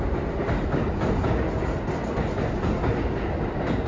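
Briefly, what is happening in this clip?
R188 subway train pulling out of the elevated station.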